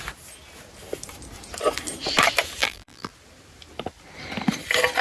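Short animal sounds in two brief clusters, with a single sharp click about two and a half seconds in.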